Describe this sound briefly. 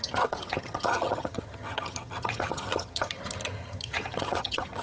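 A raccoon biting and crunching on a chicken leg.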